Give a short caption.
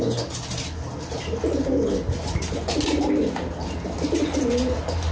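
Domestic pigeon cooing over and over, a low, repeated coo.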